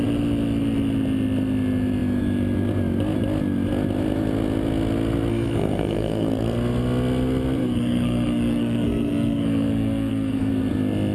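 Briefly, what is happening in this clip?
Dirt bike engine running hard on a trail, its pitch rising and falling over and over as the throttle is opened and closed.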